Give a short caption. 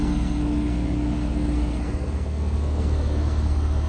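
New 2020 Payne heat pump outdoor unit running in heat mode: steady compressor hum with the condenser fan turning.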